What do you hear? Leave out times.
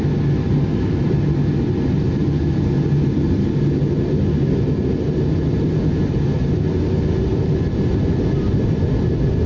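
Cabin noise of a Boeing 747-8 taxiing, its GEnx turbofan engines running at low power. It is a steady low-pitched noise.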